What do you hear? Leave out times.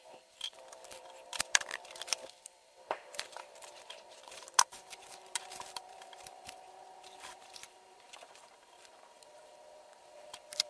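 Scattered sharp clicks and taps of a knife and pencil being handled and set down on a wooden workbench, with brief rustles of paper in between.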